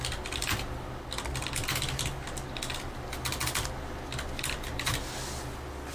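Typing on a computer keyboard: faint, irregular key clicks coming in small clusters.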